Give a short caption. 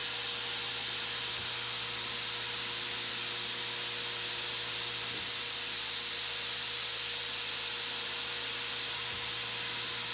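Scotchman CPO315 HFA cold saw running steadily: a constant motor hum and hiss.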